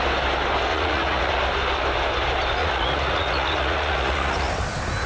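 Royal Navy Merlin helicopter, a three-engine AW101, running steadily with a low hum under a broad whoosh of engine and rotor noise. About four and a half seconds in, the low hum falls away.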